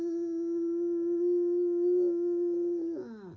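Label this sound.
dog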